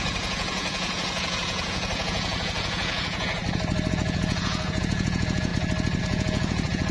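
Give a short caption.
Homemade circular sawmill running, its large blade ripping lengthwise through an old mahogany log with a steady drone and a hiss of cutting.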